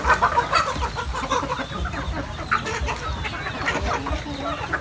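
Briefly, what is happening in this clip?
A flock of chickens clucking continuously as they crowd around a feeder.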